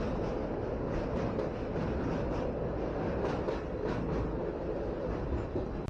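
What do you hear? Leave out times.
Express passenger train running at speed across a steel girder bridge, heard from inside a chair-car coach: a steady rumble of wheels on rail with a rattle of short clacks.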